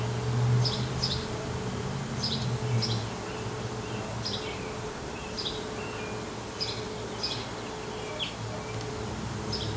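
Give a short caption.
A small bird chirping over and over: short, high, falling chirps, often in pairs.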